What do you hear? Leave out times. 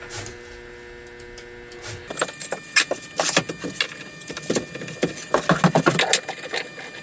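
Clicks and knocks of a bar clamp being tightened and the saw guide being handled.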